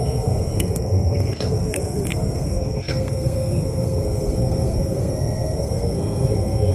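Steady high-pitched drone of insects such as crickets over a low outdoor rumble, with a few faint clicks in the first half and a few faint short chirps near the end.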